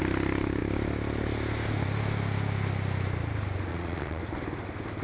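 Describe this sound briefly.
Off-road motorcycle engine running while riding a grassy trail, its pitch rising and falling with the throttle.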